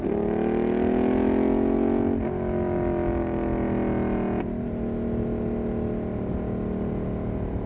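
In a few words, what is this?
motorcycle exhaust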